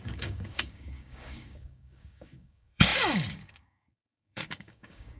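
An air impact wrench gives one short burst about two and a half seconds in on a brake caliper bolt. It starts with a hiss and then spins down in a steeply falling pitch. Around it are small clicks and clunks of the tool and metal parts.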